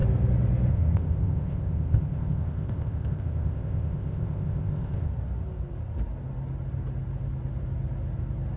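Steady low drone of a Volvo truck's engine and tyres, heard inside the cab while cruising on a motorway, with a faint hum over it. The sound dips briefly about five and a half seconds in, then settles back.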